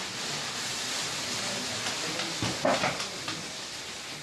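Dry tea leaves pouring from a woven plastic sack and being raked over by hand, a steady hissing rustle. Two sharp clicks stand out, one about three seconds in and one near the end.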